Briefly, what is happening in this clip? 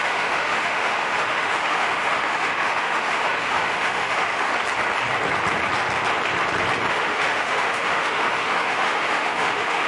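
Large audience applauding steadily in a standing ovation, a dense, even clapping that holds without a break.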